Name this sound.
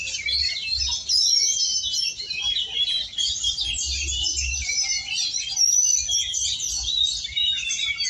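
magpie-robin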